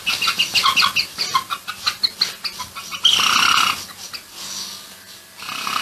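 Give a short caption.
White hens making soft vocalisations.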